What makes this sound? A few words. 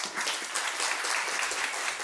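applause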